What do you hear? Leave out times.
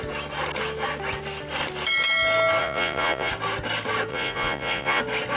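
Rasping back-and-forth strokes of a jeweller's saw and file cutting and shaping an 18k gold ring against a wooden bench pin.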